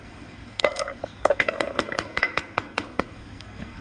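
Pomegranate seeds dropping into a stainless steel bowl: a quick, irregular run of small clicks and pings with a light metallic ring, starting about a second in and stopping a little before the end.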